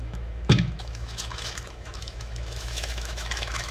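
Grey plastic poly mailer bag crinkling as it is handled and pulled open, with one thump a little under a second in.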